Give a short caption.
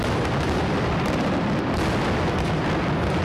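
Aerial fireworks shells bursting, heard as a continuous dense rumble of explosions with a few sharper cracks standing out.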